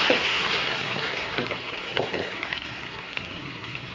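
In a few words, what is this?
frying food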